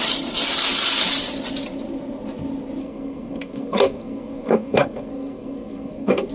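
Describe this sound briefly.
Hard plastic clicks and knocks as a SUNLU FilaDryer S1 Plus filament dryer's clear plastic lid and black plastic base are handled and the lid is lifted off.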